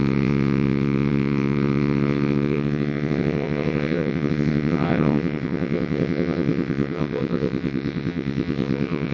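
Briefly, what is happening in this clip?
Small pull-start Loncin engine with a newly fitted carburetor starting and running with a steady, fast beat of firing pulses.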